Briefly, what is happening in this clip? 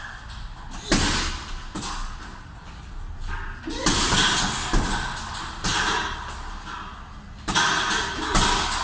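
Punches landing on a hanging heavy punching bag: a run of irregular thuds and slaps, some in quick combinations, echoing in a large room.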